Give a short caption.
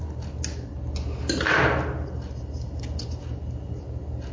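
Small clicks and handling noises of a plastic hanging plug and electrical cord being worked by hand, over a low steady hum.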